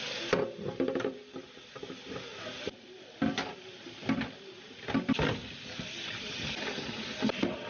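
Tap water running into a stainless steel sink while a frying pan is scrubbed with a cloth, the pan knocking and clunking against the sink many times.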